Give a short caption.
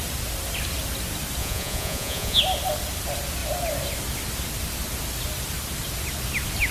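Outdoor ambience with faint bird calls coming and going over a low rumble.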